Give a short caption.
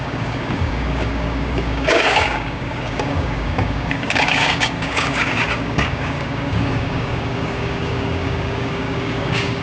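Clinks, taps and rattles of plastic containers, cups and a metal cocktail shaker as desserts and an iced drink are handled, with liquid being poured.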